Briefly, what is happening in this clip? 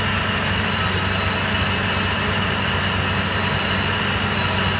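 Heavy diesel engines of a Liebherr 984 hydraulic shovel excavator and a Terex TR100 dump truck running steadily through a dig-and-swing cycle, with steady high-pitched hydraulic whining over the low engine drone.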